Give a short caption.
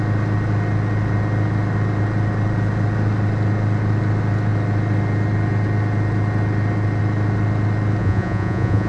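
Schweizer 300C light helicopter in flight, heard from inside its cabin: a loud, steady drone of its Lycoming four-cylinder piston engine and rotor system over a strong deep hum.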